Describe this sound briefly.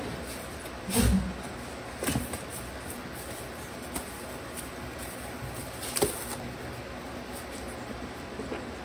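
Scattered knocks and taps.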